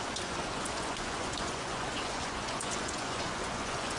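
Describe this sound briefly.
Steady rain: a continuous even hiss with many scattered light drop ticks.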